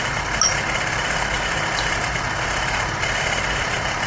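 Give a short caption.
Steady background hum.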